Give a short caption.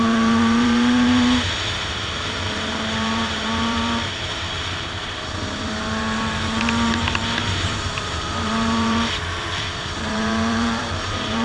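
Single-cylinder two-stroke engine of a Yamaha YZ125 motocross bike being ridden.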